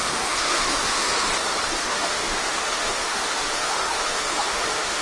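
Small hill stream rushing steadily over rocks.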